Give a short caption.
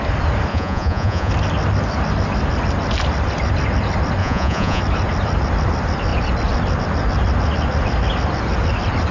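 Open-air riverbank ambience.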